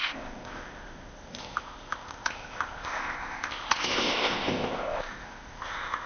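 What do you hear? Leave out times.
Table tennis rally.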